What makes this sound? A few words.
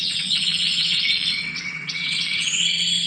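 canary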